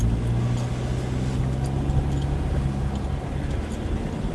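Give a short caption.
A Ford's engine heard from inside the cabin while driving.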